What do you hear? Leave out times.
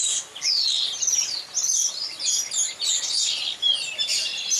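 Long-tailed shrikes calling in courtship.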